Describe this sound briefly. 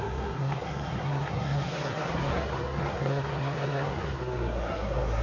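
City transit bus driving past.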